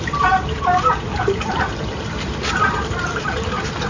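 Water trickling steadily through an aquaponics grow bed, with a few brief high notes and a couple of light clicks from hand pruning secateurs over it.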